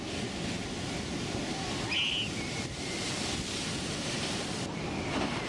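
Heavy storm waves breaking against a seawall, a dense continuous roar of crashing surf and spray. A short high-pitched sound cuts through about one and a half seconds in.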